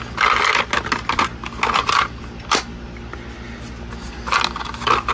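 Handling noise from a Bush PS404 personal cassette player's plastic casing: short rustles and scrapes, with one sharp plastic click about two and a half seconds in.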